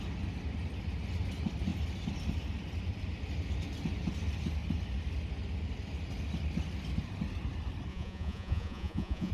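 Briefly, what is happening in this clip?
Freight train of empty flat wagons hauled by an Alstom Prima II electric locomotive (ONCF E1400 series) drawing close and passing.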